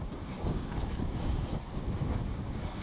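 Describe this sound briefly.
Steam train running, recorded from the top of the locomotive, with a heavy rumble of wheels and wind on the microphone.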